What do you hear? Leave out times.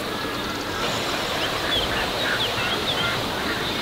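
Outdoor ambience of small birds chirping in short bursts over a steady background hiss.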